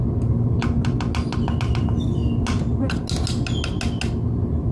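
Plastic zip bag being handled: a run of a dozen or so sharp, irregular crinkling clicks lasting a few seconds, over a few faint high bird chirps.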